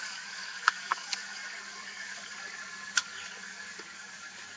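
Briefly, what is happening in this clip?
Open-air bush ambience: a steady high hiss that fades slowly, broken by about a dozen sharp, brief clicks scattered through it.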